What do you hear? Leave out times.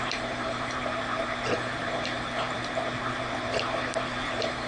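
Room tone.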